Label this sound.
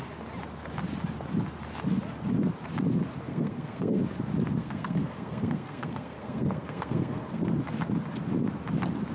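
footsteps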